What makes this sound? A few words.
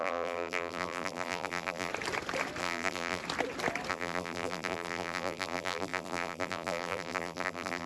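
crowd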